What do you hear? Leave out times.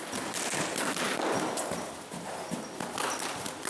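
Hoofbeats of a young warmblood mare trotting loose on the sand footing of an indoor riding arena: an irregular run of soft thuds and sharp clicks.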